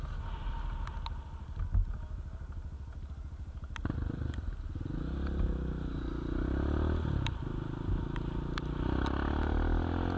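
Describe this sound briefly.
Motorcycle engine heard from the rider's seat while riding on a wet road.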